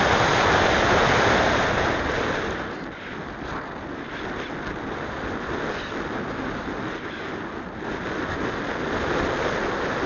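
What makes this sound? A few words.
wind noise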